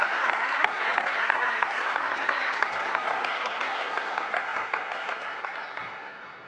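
Crowd applauding, a steady patter of many hands clapping that fades away over the last couple of seconds.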